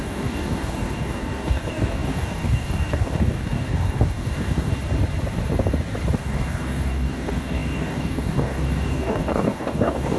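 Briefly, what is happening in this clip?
Ferry boat's engine running with a steady low drone and rumble under way.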